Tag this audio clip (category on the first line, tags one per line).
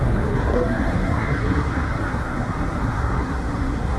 Soundscapes > Nature
data-to-sound
nature
alice-holt-forest
sound-installation